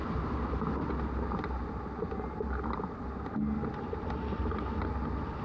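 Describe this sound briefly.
Steady rush of airflow past a hang glider in flight, with a faint wavering whistle.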